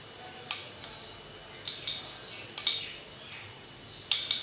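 Mustard seeds popping in hot oil in a kadhai during tempering: about six sharp, separate pops scattered over a faint hiss.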